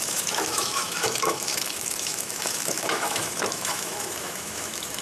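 Grated-potato pancakes sizzling in hot oil in a nonstick skillet. A metal slotted spatula clicks and scrapes against the pan now and then as it slides under the pancakes to turn them.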